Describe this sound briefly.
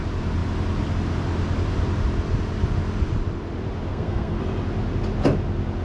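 A steady low hum of running machinery, with three short sharp clicks of hand tools.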